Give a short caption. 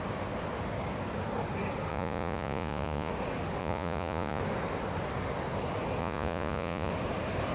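Fast-flowing snowmelt-fed mountain river rushing, a steady even noise of water.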